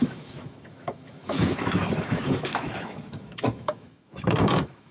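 NuCanoe Frontier kayak's plastic hull being slid down a rocky, muddy bank, scraping and knocking in short bursts, with the loudest scrape about four and a half seconds in.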